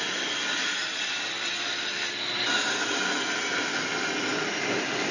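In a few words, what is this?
table saw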